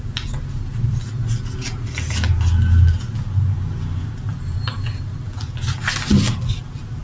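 A sheet of paper rustling and crinkling in the hands as it is folded and creased, in short irregular scrapes, over a low steady hum.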